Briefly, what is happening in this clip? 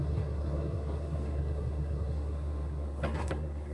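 Hitachi hydraulic excavator's diesel engine running steadily under load as it digs into and crawls along a steep dirt slope, with occasional sharp knocks.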